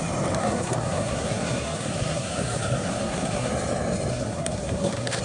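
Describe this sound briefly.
Propane jet burner under a large seafood boil pot, running with a steady rushing noise.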